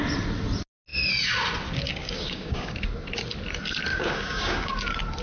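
Kittens crunching dry cat kibble, a quick run of small crunches and bites. Just after one and a half seconds in, a cat gives one short falling meow.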